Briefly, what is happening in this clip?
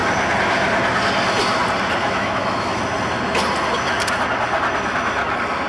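Steam train passing close below on the Folkestone Harbour branch, headed by the three-cylinder Bulleid light Pacific 34067 Tangmere: a loud, continuous din of coaches running on the track and locomotive exhaust.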